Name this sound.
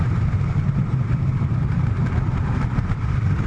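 wind noise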